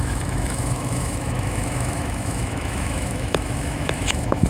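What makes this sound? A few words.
ambient noise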